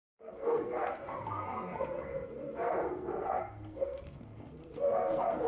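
Dogs barking and yelping in short bouts.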